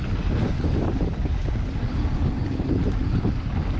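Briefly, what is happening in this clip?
Wind rushing over the camera microphone during a fast mountain-bike descent on a dirt trail, with frequent short knocks and rattles from the bike over rough ground.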